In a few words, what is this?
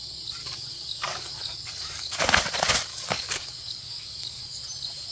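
bird wings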